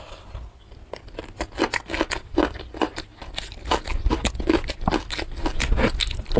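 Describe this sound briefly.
Close-miked eating sounds: chewing and crunching a hand-eaten meal of rice with squid chilli sambal, full of small wet clicks and smacks, busiest in several stretches.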